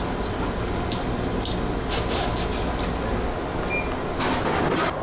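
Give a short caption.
Coins clinking and jingling as they are handled and fed one by one into a drink vending machine.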